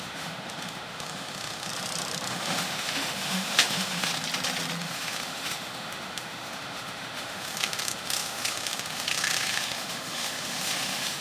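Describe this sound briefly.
Tractor engine running steadily as the machine drives over brush and crushes it, with irregular cracks and snaps of breaking branches.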